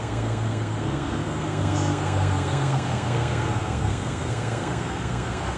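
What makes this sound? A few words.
vehicle engine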